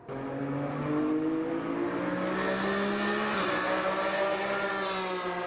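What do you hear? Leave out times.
Racing car engine accelerating hard. Its pitch climbs.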